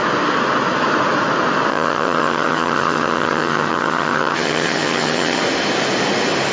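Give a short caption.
Airbus A400M Atlas's four turboprop engines running on the ground.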